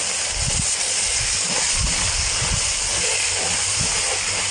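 Meat, onion and carrot with spices frying in a cast-iron kazan, a steady sizzling hiss as they are stirred, with a few soft low thumps. This is the pilaf base browning before the rice goes in.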